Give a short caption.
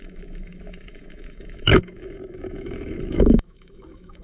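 Splashing as the camera goes under.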